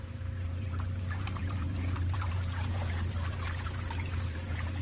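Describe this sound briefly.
Pool water splashing and trickling as a French bulldog puppy paddles its legs, over a steady low hum.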